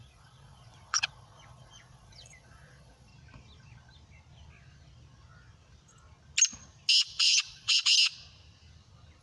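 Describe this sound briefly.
Black francolin calling.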